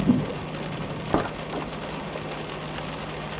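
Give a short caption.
Scattered raindrops tapping sharply on a vehicle's windshield and roof over a steady low hum inside the cabin, with a couple of low rumbles.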